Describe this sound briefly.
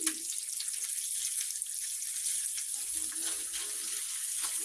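Eggs frying in a cast iron skillet, a steady high sizzle of hot fat, as a spatula turns them.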